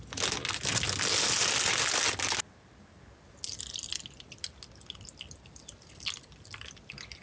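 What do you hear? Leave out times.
Bursts of rustling and crinkling.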